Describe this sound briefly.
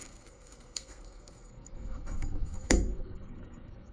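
Thick marshmallow mixture being squeezed from a piping bag into a plastic ice-tray mold, with soft squishes and light clicks.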